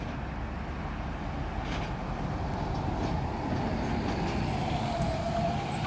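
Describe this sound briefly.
Volvo single-deck bus engine running as the bus approaches, passes close and pulls into a stop, over a steady rumble of road traffic.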